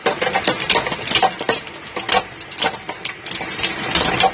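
Hail coming down, hailstones striking hard surfaces in a dense, irregular clatter of sharp ticks and knocks.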